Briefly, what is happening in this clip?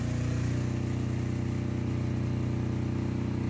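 Fujimoto FJ6500E 6.5 kVA silent diesel generator started with its electric starter. The engine runs up unevenly.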